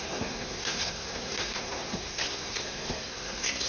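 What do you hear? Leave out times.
Spring onions cut coarsely with a knife in the hand, a series of sharp, irregular snaps as the blade goes through and the pieces drop into the pan, over a faint sizzle of onions frying.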